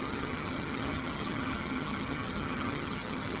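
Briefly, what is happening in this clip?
Mack MRU rear-load garbage truck with a Heil Formula 5000 body at work: a run of knocks and bangs as wheeled carts are tipped into the hopper.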